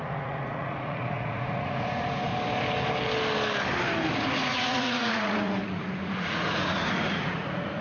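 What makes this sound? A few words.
race car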